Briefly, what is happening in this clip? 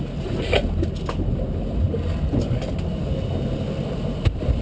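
Volvo Penta V8-270-C-A sterndrive's 5.0-litre V8 engine running steadily at idle, with a couple of knocks.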